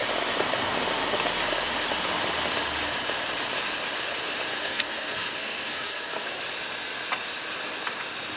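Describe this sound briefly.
Caustic soda (sodium hydroxide) solution fizzing and hissing steadily inside a steel seat tube as it reacts with the stuck aluminium seat post, giving off hydrogen.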